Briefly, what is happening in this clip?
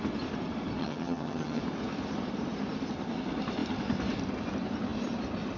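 Heavy diesel earthmoving machinery at work: a diesel engine running under load with rattling and clanking.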